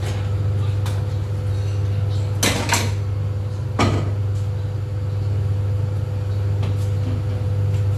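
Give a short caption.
Dishes and utensils clinking and knocking at the counter, a handful of separate strokes, over a steady low hum.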